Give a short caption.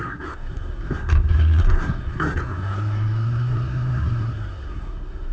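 Can-Am Commander side-by-side's engine running at low speed, heard from inside the open cab, the low rumble swelling and easing several times as it creeps up to the pump. Scattered sharp knocks and rattles from the cab.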